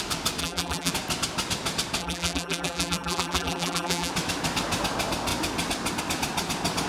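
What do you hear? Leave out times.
Steam traction engine working on the road, its exhaust beating in a rapid, even rhythm as it comes closer.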